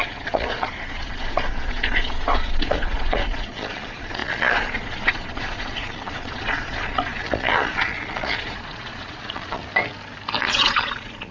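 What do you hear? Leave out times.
Thick curry bubbling in a nonstick pan, stirred with a wooden spoon.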